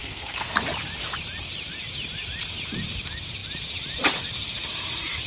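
Spinning rod and reel being worked from a small boat, with a single sharp snap about four seconds in as the rod is swung out. A run of short, faint chirps, about four a second, sounds in the middle.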